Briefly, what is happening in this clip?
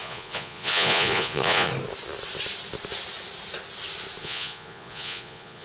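Hands rubbing and pressing a floured dough log on a wooden board: a series of soft brushing and scraping strokes.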